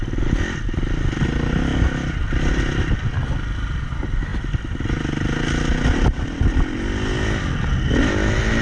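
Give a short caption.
Dirt bike engine under hard throttle.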